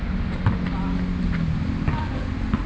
紫陽里, Neihu District - small park
In the corner of the small park, Playing basketball voice, Chat between elderly
Binaural recordings
Taipei City, Taiwan, 15 March 2014